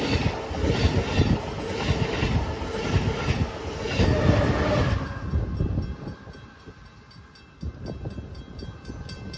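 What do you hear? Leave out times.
Amtrak Acela high-speed trainset passing at speed.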